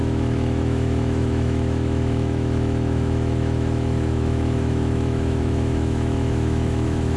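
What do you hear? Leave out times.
Small outboard motor running steadily, pushing the boat along.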